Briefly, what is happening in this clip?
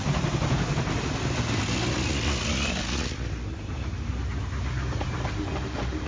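Steam locomotive 2705 passing close by with a train of wooden-bodied carriages.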